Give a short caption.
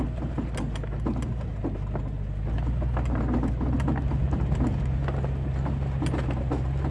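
Flatbed truck driving slowly on a rough dirt road, towing a road drag: a steady low engine drone with the bed, chain and drag rattling and knocking.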